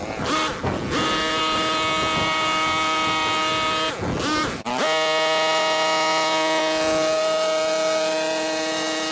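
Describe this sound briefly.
Motor of a handheld power trimmer running steadily at speed during hedge and ivy trimming.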